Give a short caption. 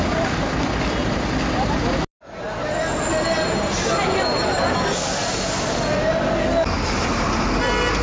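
Busy city street ambience: road traffic and the voices of people around, with no single sound standing out.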